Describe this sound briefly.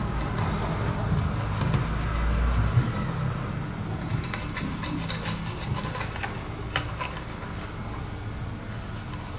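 Copper desoldering braid pressed and drawn over solder pads under a soldering iron tip.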